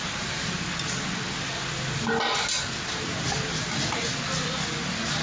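A curved fish-cutting knife knocking and scraping on a wooden chopping block as a fish fillet is cut. There is a cluster of sharp knocks about two and a half seconds in and a single click near the end, over a steady low hum.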